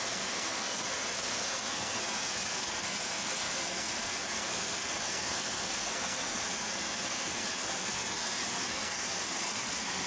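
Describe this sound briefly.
Waterfall: a steady, unbroken rush of falling water that holds an even level throughout.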